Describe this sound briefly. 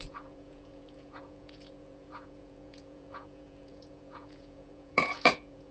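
Metal spoon clinking and tapping against a white bowl while knocking out dollops of mayonnaise, in three runs of quick ringing strikes, with a faint steady hum underneath.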